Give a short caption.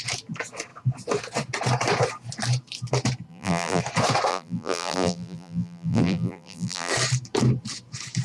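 A sealed 2012-13 Panini Prime hockey hobby box being unwrapped and opened by hand: a run of irregular crinkling, tearing and scraping of wrapping and cardboard.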